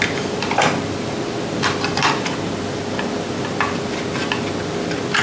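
Needle-nose pliers clicking against an op-amp chip and its socket inside an amplifier's metal case while gripping the chip to pull it out. A few light scattered clicks, the sharpest about half a second in and about two seconds in, with a quick pair near the end.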